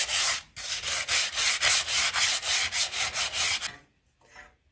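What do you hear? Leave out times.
Hand sanding of a steel sword blade with sandpaper.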